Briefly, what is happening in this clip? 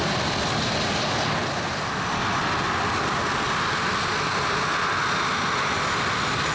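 Boeing 737-500's CFM56 jet engines running loud and steady.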